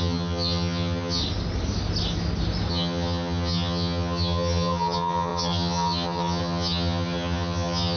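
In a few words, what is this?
bird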